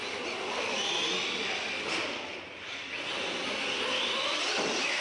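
Electric radio-controlled monster trucks racing, their motors whining and rising and falling in pitch with the throttle, loudest near the end.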